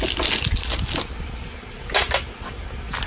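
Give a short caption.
Hands handling plastic stationery: crinkling of a plastic blister pack, and plastic pieces clicking and clattering as they are set down in a metal tray, at irregular moments.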